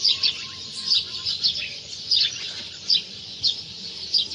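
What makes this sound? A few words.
birds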